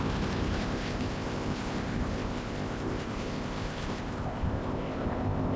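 Mountain creek rushing over rocks through a narrow canyon: a loud, steady wash of water, with some low rumble of wind on the microphone.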